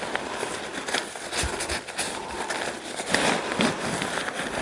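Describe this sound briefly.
Pop-up tent fabric and rain cover rustling and crinkling as the folded bundle is handled and tied up by hand, a steady rustle with many small crackles.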